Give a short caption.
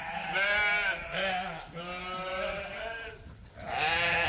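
Several sheep bleating over and over, their calls overlapping and each one wavering in pitch.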